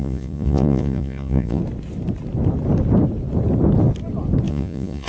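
Indistinct voices talking, then a single sharp shotgun shot near the end with a short echo after it.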